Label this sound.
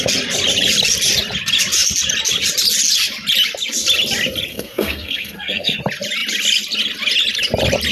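budgerigar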